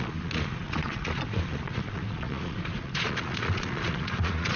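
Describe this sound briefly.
A horse moving about on the ground, its hoofbeats and the handler's footsteps making irregular knocks and scuffs over a low steady hum.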